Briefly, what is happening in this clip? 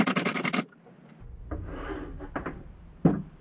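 Cordless impact driver with an extension driving a screw into the pine frame.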